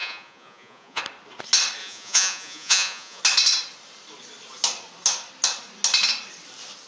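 Hand hammer striking red-hot steel on an anvil: about a dozen sharp blows with a short metallic ring, roughly two a second and some in quick pairs, stopping about six seconds in. It is the forging of a decorative ball end on a steel bar.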